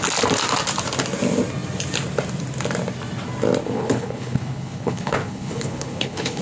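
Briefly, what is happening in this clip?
Handling of camera packaging.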